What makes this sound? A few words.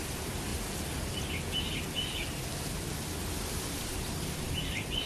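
birds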